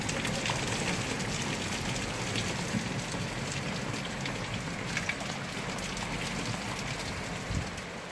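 Heavy thunderstorm rain pouring down steadily, with many sharp close raindrop hits. It becomes a little quieter about seven seconds in.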